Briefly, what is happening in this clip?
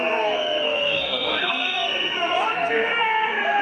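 A large crowd of protesters shouting and chanting, many voices overlapping, over a steady shrill high tone.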